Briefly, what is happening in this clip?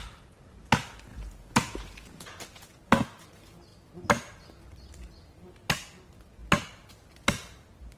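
Wood being chopped.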